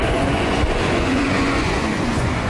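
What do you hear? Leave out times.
Road traffic noise.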